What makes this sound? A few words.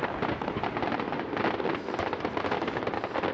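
fireworks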